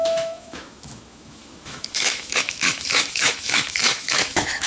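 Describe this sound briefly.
Pepper mill grinding black pepper.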